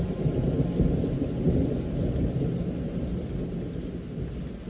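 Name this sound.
thunderstorm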